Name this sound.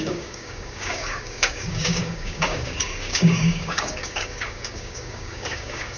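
room tone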